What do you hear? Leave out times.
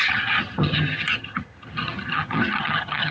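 People talking: speech only.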